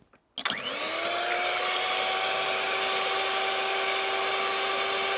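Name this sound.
hand mixer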